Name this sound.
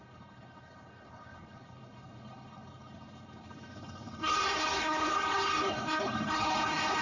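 train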